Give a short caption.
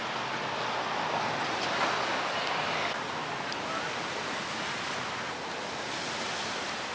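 Waves washing on a lake shore with wind across the microphone.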